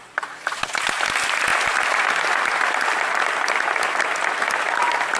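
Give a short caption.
A large audience applauding.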